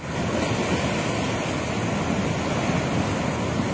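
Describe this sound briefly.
Rough, storm-driven sea surf breaking and washing over shoreline rocks in a steady roar, with wind gusting on the microphone.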